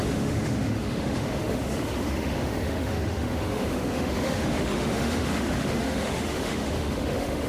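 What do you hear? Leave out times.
Union Pacific freight train's cars rolling past on the rails: a steady, loud wheel-on-rail noise that holds without a break.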